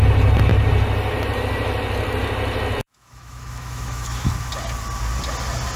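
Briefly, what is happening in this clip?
Engines of 4x4 trucks running under load in deep snow: a steady low rumble.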